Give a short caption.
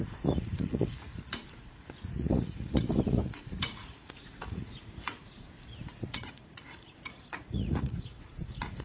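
Metal cooking clatter: a spoon stirring and knocking in a pot.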